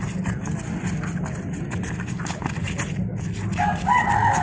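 A rooster crows once, a held call of about a second near the end. Quick shoe steps and scuffs on concrete run under it.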